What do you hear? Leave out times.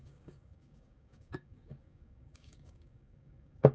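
Wooden-handled spatula stirring flour into water and yeast in a glass bowl, mixing bread dough: irregular soft scrapes and knocks against the glass.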